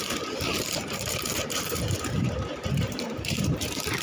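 Plastic packaging rustling and crinkling as it is handled and opened, in irregular bursts with small handling bumps.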